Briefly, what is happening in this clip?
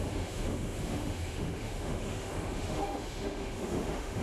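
Passenger train running along the track, heard from inside the coach: a steady low hum and rolling wheel noise, with a faint high-pitched squeal of wheels on the rail coming and going as the train takes curves.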